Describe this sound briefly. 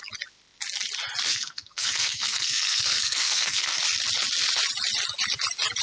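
A clear plastic gift bag crinkling and rustling as its ribbon is untied and the bag is pulled open.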